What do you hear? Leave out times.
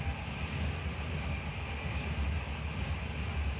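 Class 323 electric multiple unit running at speed, heard from inside the passenger saloon.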